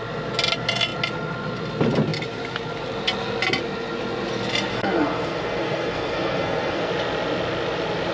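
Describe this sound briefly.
Mine-shaft hoist running steadily as a shaft-sinking bucket fully loaded with rock is raised up the shaft, with scattered clanks and knocks from the bucket and its hook.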